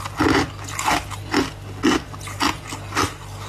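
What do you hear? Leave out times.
Chunks of hard ice being bitten and chewed, a close, irregular stream of sharp crunches and cracks over a steady low hum.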